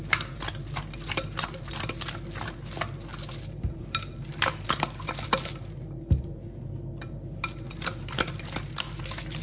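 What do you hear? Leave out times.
Seasoned fish pieces being tossed and shaken by hand in a glass mixing bowl to coat them in seasoning, with many quick, irregular clicks and knocks of fish and fingers against the glass.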